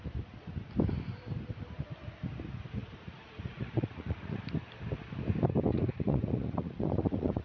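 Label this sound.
microphone wind noise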